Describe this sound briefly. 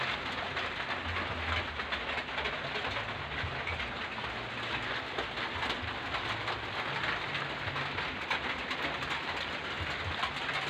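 Steady rain falling, with many separate drops heard close by.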